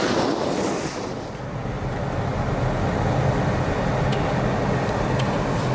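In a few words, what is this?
car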